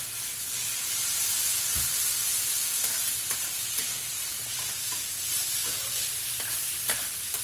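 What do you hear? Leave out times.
Food sizzling on a steel teppan griddle, with metal spatulas clicking and scraping on the plate.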